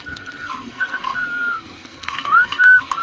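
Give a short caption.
A woman whistling a tune, a string of short notes that slide up and down, over the sizzle of meat and onions frying in a pot on a wood fire.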